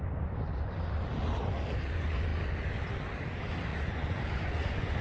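Jet airliner taking off at a distance: a steady, low rumbling roar of its engines at takeoff thrust as it lifts off and climbs away.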